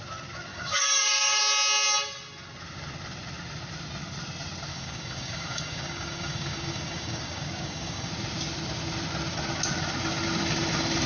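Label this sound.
diesel locomotive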